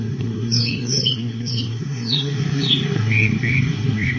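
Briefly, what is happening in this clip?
Caged long-tailed white-rumped shama (murai batu) singing: several bursts of varied whistled phrases with quick high notes, over a steady low rumble.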